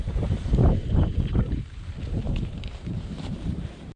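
Wind buffeting the microphone in gusts, strong for the first couple of seconds, then easing.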